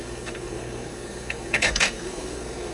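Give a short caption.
A few short sharp clicks and taps of hand tools working inside a metal radio chassis.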